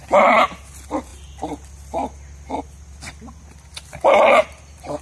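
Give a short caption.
Goats calling.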